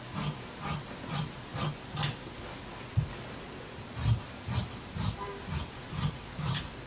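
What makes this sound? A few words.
scissors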